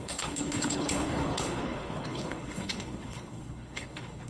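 Light clicks and taps of metal and plastic parts being handled and fitted together as a chainsaw adapter is mounted on an angle grinder. They come in a quick cluster over the first second and a half, then sparsely.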